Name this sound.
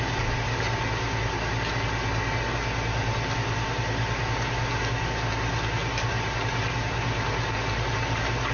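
hum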